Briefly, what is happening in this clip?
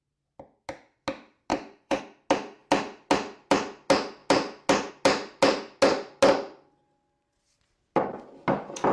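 Claw hammer driving a glued square wooden peg into a round hole in a white oak board.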